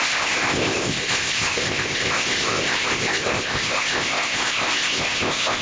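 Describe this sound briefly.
High-pressure washer jet spraying against a truck's steel fuel tank, cab door and wheel area: a steady hiss of spray and splatter that changes a little in tone as the jet moves over different surfaces.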